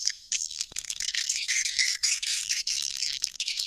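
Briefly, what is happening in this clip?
Swiftlet caller recording: a dense, unbroken chorus of high-pitched swiftlet chirps and twitters. It is the lure sound played to draw swiftlets into a nesting house.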